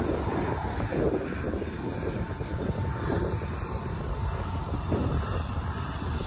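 Jet airliner's turbofan engines running loud and close as the plane moves past, a heavy steady rush of engine noise and jet blast with a faint high whine.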